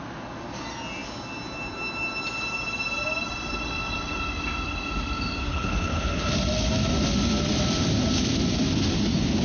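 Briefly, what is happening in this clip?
CPTM series 9500 electric train pulling out: steady electrical tones and a rising motor whine as it starts to move.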